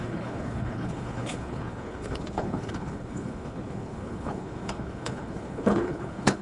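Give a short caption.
The vending machine's refrigeration condensing unit, just started, running with a steady hum. Over it come scattered metal clicks and a couple of knocks.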